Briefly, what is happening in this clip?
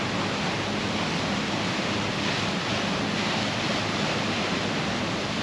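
Steady rush of water as the bow of the Garinko icebreaker cuts through the sea, over the low steady hum of the ship's engines.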